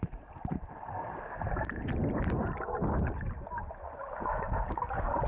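Water sloshing and gurgling close to a GoPro Hero4 Session's microphone, with many sharp knocks and bumps from the camera being handled.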